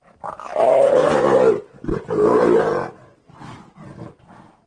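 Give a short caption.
Leopard calling in a series of rough, growling roars.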